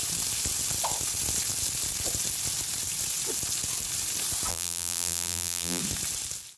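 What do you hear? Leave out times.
Sliced onions sizzling steadily in hot oil in a kadai, just added and starting to fry.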